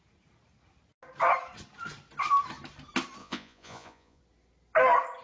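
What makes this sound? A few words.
dog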